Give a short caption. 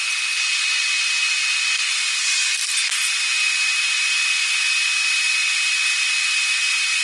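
TIG welding arc burning steadily: an even hiss with a thin, high steady whine.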